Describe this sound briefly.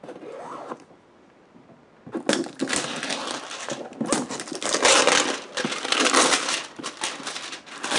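Thick cellophane shrink-wrap being torn and crinkled off a board game box.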